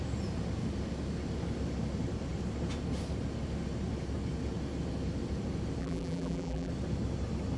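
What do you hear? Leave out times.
Caterpillar C13 diesel engine of a NABI 40-foot transit bus running, heard from the rear seats inside the bus over steady road noise.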